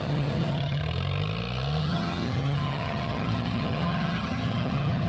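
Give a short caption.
Off-road 4x4's engine revving up and down over and over as it works its wheels through deep mud.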